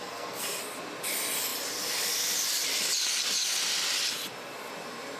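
Hands sliding and pressing a large plastic sheet flat on a CNC router bed, giving a loud hiss that starts about a second in and stops sharply near the end, over a steady machine hum.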